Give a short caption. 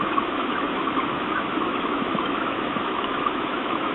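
Steady rushing of stream current heard underwater through the camera housing, muffled, with faint scattered ticks.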